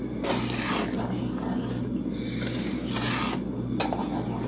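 Wooden spoon stirring a thick caramel mixture in a stainless steel saucepan: soft scraping sweeps against the pot, about three strokes with short pauses between, over a faint steady low hum.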